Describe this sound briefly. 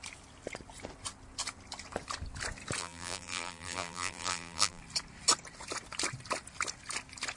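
A pig slurping and sucking up watery slop from a feed pan, with rapid wet smacking and sloshing that goes on without a break.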